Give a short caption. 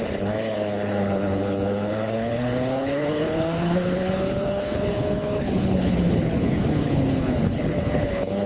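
Rotax 125cc single-cylinder two-stroke kart engine at racing speed, heard on board: the revs climb along each straight and drop sharply into the corners, several times over.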